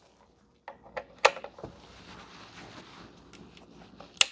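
A few sharp clicks and knocks from handling the Xeltek Superpro 7000 chip programmer as it is powered up. The loudest come about one and a half seconds in and just before the end, with faint hiss between them.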